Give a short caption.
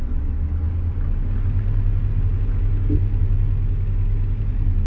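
Steady low rumble of a car, heard from inside the cabin.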